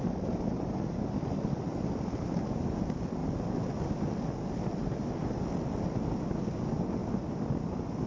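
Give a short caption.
Heavy wind buffeting on the microphone of a Formula One tunnel-hull powerboat running at racing speed, mixed with the outboard engine and rushing water spray.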